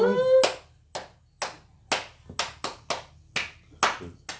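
Hand claps, roughly two a second and a little uneven, to call a puppy. Near the start a short rising high-pitched voice sounds over them.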